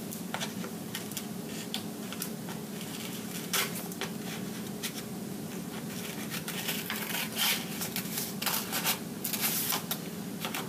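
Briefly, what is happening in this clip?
Scissors snipping through paper in short, irregular cuts, working around the edges of a cut-out drawing, over a faint steady hum.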